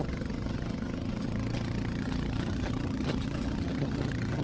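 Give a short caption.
Engine of a vehicle towing a snow tube on a rope, running steadily at an even speed.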